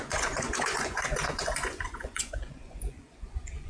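Typing on a computer keyboard: a quick run of key clicks over the first two seconds, then a few scattered keystrokes.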